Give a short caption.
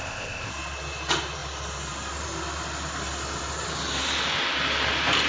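Tata Hitachi tracked excavator running with a steady low diesel engine hum.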